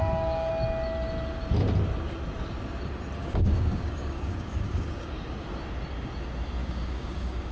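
A three-note chime fading out, then two sharp knocks about two seconds apart, the second the louder, over a low steady rumble, heard from a passenger train standing at a station platform.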